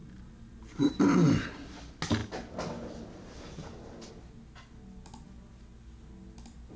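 A man clears his throat about half a second in. A few sharp clicks and light taps follow as trading cards and a plastic top loader are handled on a table.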